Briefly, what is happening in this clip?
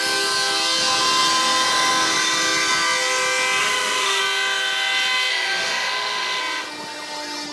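Truck air horns sounding long, held chords together.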